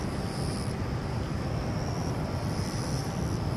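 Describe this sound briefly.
Distant jet engine rumble of a Boeing 777-300ER's GE90 turbofans on final approach, steady and low. High insect buzzing comes and goes in short bursts over it.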